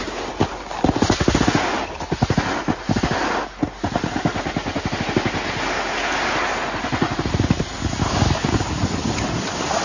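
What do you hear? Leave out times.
Snowboard base and edges scraping and hissing over snow, with wind rushing on the microphone. The sound builds steadily as the board picks up speed, peaks.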